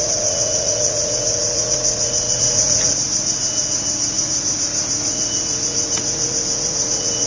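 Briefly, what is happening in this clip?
Steady high-pitched chorus of insects trilling with a fast, even pulse, over a faint low hum.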